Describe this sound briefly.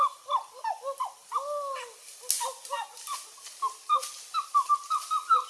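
Several birds calling.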